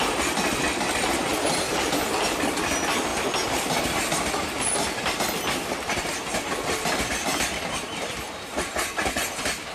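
Passenger train coaches rolling away on the track, their wheels clattering in a quick, irregular clickety-clack over rail joints under a steady rumble. The sound fades steadily as the end of the train draws away.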